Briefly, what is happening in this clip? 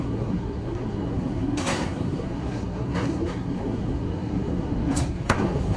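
Bakery kitchen work.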